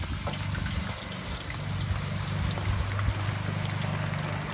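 Raw cut russet potato fries sizzling in deep peanut oil at about 350°F, just lowered in a wire fryer basket. It is a steady, dense crackle of popping bubbles over a low hum.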